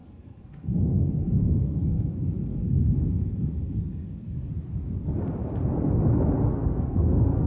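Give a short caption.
Thunder.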